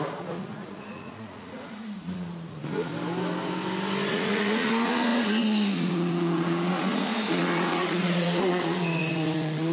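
Rally car engine revving hard as it passes, the pitch rising and falling again and again with throttle lifts and gear changes, loudest in the middle and fading away near the end.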